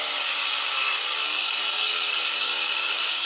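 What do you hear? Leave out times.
Cordless cut-off saw grinding through steel with an abrasive wheel, its motor whine wavering in pitch under load.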